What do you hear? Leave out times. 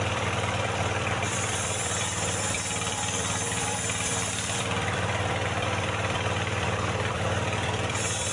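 Engine-driven mobile circular sawmill running while sawing a mahogany log into rafters: a steady engine drone under the saw.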